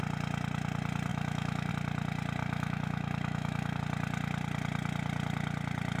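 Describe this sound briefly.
Cummins 24-valve 5.9-litre turbo-diesel inline-six in a 2002 Dodge Ram 2500 idling steadily after a cold start, in its three-cylinder high idle, the cold-weather warm-up mode.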